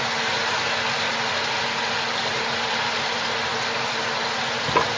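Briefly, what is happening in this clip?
Steady hiss of vegetables frying in oil on the stove, with a low hum running underneath.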